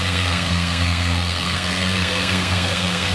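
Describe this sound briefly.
Antique farm pulling tractor's engine running steadily at idle, its low note holding even.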